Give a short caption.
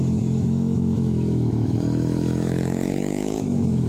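Children's mini GP motorcycles lapping a tight paved practice circuit.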